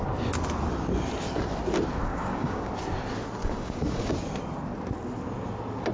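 Scattered sharp clicks and knocks, about nine in all, of the Starlink dish cable being handled and worked along the RV roof under the edges of the solar panels, over a steady low hum.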